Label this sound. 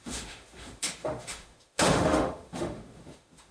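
lumber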